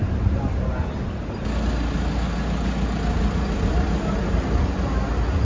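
Road traffic on a city street: a steady low rumble of passing vehicles, growing fuller and louder about two seconds in, with faint voices of passers-by.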